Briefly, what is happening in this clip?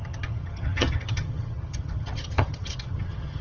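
Light metallic clicks and scrapes of a 5 mm Allen key working at the screw of an idle air control valve to loosen it.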